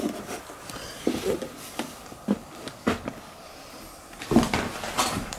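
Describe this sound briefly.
Footsteps on a floor littered with plaster debris and loose boards.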